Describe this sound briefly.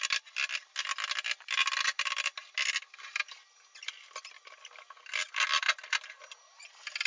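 Sped-up, high-pitched clatter of wardrobe assembly: rapid knocks, scrapes and squeals of wooden cabinet panels and doors being handled and fitted.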